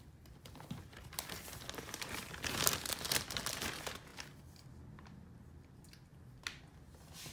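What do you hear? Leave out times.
Crinkling and rustling of a crumpled sheet as dolls are handled on it.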